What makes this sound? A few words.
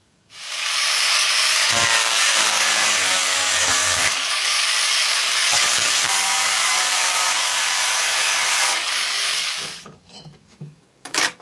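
power tool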